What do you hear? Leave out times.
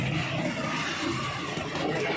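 Potato-lentil tikkis frying in oil on a large flat iron griddle (tawa), a steady sizzle.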